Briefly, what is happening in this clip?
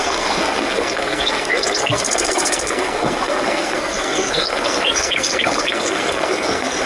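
Steady rush of stream water running over a small weir.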